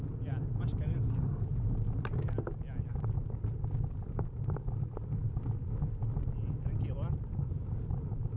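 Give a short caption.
Wind buffeting the microphone of a camera on a mountain bike moving at speed, a steady low rumble, with the bike's clicks and rattles over a rough gravel and dirt trail.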